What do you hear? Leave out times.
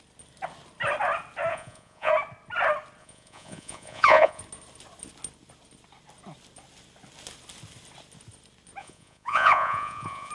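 Beagle hounds giving voice while hunting through cover: short yelps and bays in scattered bursts.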